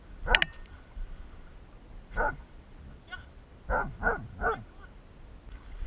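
Scottish deerhound whining while swimming: five short cries, each falling steeply in pitch, the last three in quick succession. Sharp splashes of water come near the end.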